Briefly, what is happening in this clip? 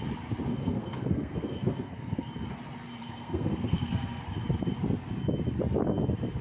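Reversing alarm of an articulated dump truck backing up, beeping at an even rate over a low rumble of heavy diesel machinery.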